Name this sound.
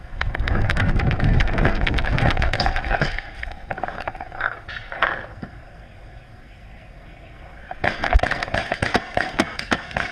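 paintball gun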